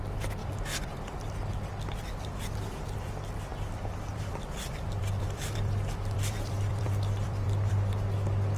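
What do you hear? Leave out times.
A cat chewing and licking watermelon flesh: irregular small wet clicks and smacks of its mouth on the fruit, over a steady low hum.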